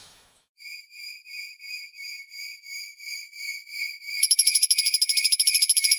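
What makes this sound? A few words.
sound effects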